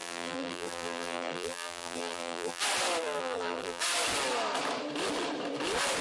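Lamborghini Aventador LP720-4 Roadster's V12 with a Fi valved exhaust, revved repeatedly while standing: sharp throttle blips, the pitch rising and dropping back about once a second, with a run of quicker blips near the middle.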